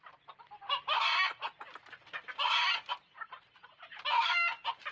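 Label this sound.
rooster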